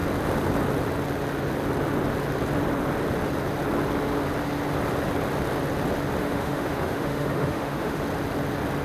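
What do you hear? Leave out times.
Model aircraft's engine and propeller running steadily in flight, heard close up from a camera on board, over a constant rush of wind. The engine note shifts slightly in pitch as the plane manoeuvres.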